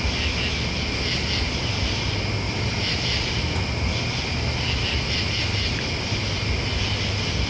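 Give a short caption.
Night chorus of crickets and other insects: a steady high trill underneath.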